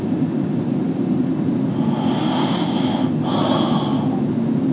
Soundscapes > Indoors
A person sleeping and gently snoring. Occasional moving around. In the background there is some night time traffic and the general, inescapable drone of a city.